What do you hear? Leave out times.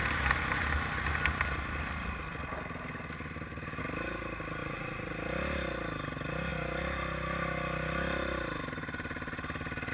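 Dirt bike engine heard from the rider's helmet while riding a dirt trail, its pitch rising and falling as it revs, with wind noise and clatter over bumps.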